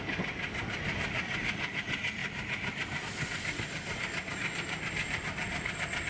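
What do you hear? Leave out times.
Horn of a WDP4 diesel locomotive sounding a steady chord as it approaches on the adjacent track.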